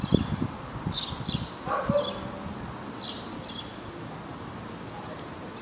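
Small birds chirping in short, high calls, repeated about once a second, over low rustling and handling bumps.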